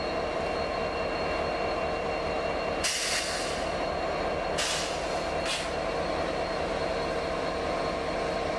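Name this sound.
diesel locomotive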